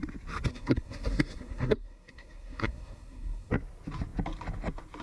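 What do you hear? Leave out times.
Handling noise from the camera being gripped and adjusted.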